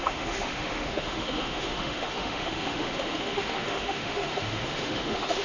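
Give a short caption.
Water in a guppy aquarium trickling and bubbling steadily.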